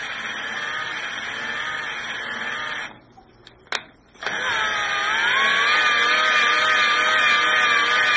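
Cordless drill spinning a mill drill's Y-axis handwheel shaft through a hex driver bit, power-feeding the table: a steady motor whine that stops about three seconds in, a single click, then starts again a second or so later, louder and with its pitch wavering.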